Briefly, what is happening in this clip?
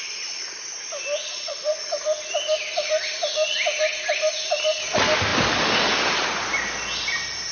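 Forest birds calling.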